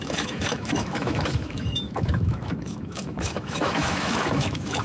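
Knife blade scraping the scales off a dog snapper: a run of quick, irregular scrapes and clicks.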